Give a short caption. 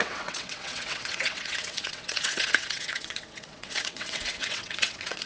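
Black plastic wrapper bag crinkling and crackling as it is squeezed and handled in the hands.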